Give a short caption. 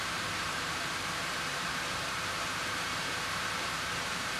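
Large log band saw mill running steadily as its carriage carries a monkeypod (rain tree) log along the blade, a constant mechanical drone.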